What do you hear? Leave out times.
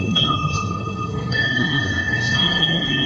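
Metal-tube wind chime ringing: the wooden striker knocks the tubes several times, each strike leaving clear high tones that hold and overlap.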